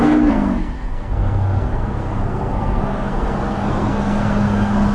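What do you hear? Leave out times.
Audi A7 Sportback driving past.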